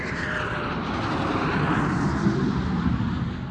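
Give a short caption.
Eurofighter Typhoon jet.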